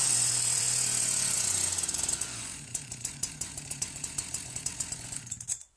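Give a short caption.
Husqvarna 372XP two-stroke chainsaw cutting through a conifer stump at full throttle, with rev swoops as it bites.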